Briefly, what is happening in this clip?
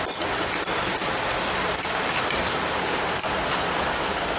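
A metal fork scraping and clinking on a plate while noodles are eaten: irregular short clicks in scattered clusters over a steady background hiss.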